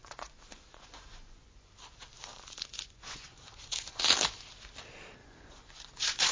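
Hook-and-loop strap of a fabric knee support being peeled open: two short tearing rips a couple of seconds apart, the second a little longer, with quieter fabric and packaging rustles in between.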